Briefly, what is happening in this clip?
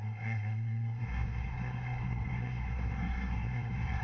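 Race car engine idling and running at low speed, heard from onboard: a steady low drone whose level shifts a few times as the throttle changes.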